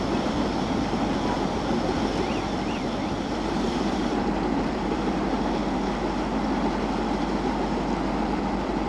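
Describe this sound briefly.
Silage baler-wrapper running steadily as a round bale turns on its rollers and is wrapped in stretch film.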